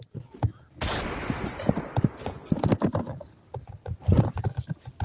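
Rustling leaves and irregular knocks and footfalls as people push through bushes and long grass, with a sudden burst of noise about a second in that fades away.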